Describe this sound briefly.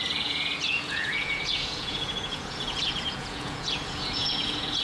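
Several birds chirping and singing, with quick repeated chirps and trills. A faint steady hum comes and goes in the background.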